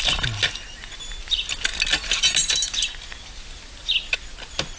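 Light clinks and rattles of small hard objects, bunched around two to three seconds in, with birds chirping several times.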